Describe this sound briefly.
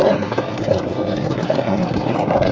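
2017 Triumph Bonneville T100's 900 cc parallel-twin engine running steadily on the move.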